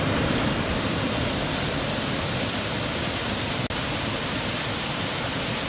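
Small woodland waterfall cascading over rocks into a stream pool: a steady rush of falling water, with a momentary gap about four seconds in.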